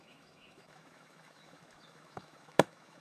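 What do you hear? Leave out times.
Small hatchet chopping thin kindling sticks off a dry, weathered log.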